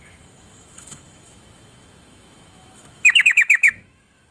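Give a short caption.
Female yellow-vented bulbul giving quick chattering calls.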